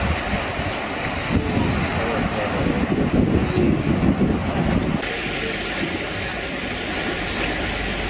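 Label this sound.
sea waves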